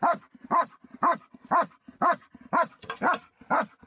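German Shepherd-type working dog barking at a raised bite sleeve in bite-work training, eight sharp barks in a steady rhythm of about two a second.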